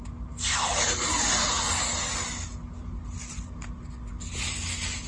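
Wide yellow adhesive tape being pulled off its roll: a loud ripping unpeel starting about half a second in and lasting about two seconds, its pitch falling, then a shorter, quieter pull near the end. The tape is being laid across a keyboard circuit board.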